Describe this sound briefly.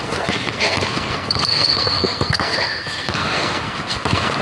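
A basketball being dribbled on a hardwood gym floor.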